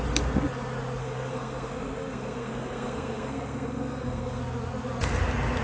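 Honey bees buzzing around their open comb in a steady hum, with one small click about half a second in.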